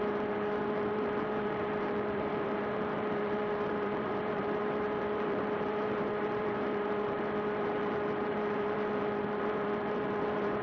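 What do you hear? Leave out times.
Radio-controlled model aircraft's motor and propeller heard close up from the onboard camera, a loud steady drone at constant throttle.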